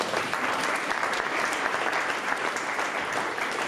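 Audience applauding, starting abruptly and keeping up steadily as a dense patter of many hands clapping.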